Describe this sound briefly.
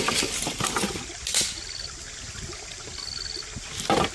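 Dry sticks and twigs being snapped by hand for firewood.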